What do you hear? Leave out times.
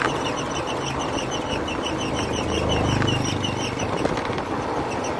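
Motorbike engine running under way, with steady road and wind noise, heard from the pillion seat. A high pulsing buzz comes and goes over it.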